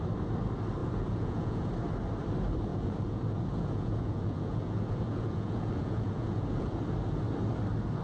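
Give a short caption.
Car cabin noise at motorway speed: a steady low drone of tyres, engine and wind heard from inside the car.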